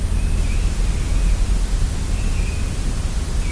Luttons, UK - inside church ... outside mistle thrush ...
Recording made inside a church of a mistle thrush singing outside ... lavalier mics in a parabolic ... background noise ...